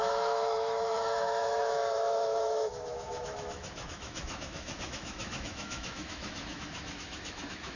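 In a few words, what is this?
steam locomotive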